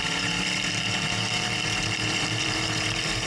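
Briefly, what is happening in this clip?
Chevrolet LS3 V8 engine driving a light aircraft's propeller, running steadily at power for the takeoff.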